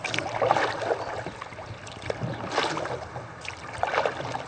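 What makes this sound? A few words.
kayak paddle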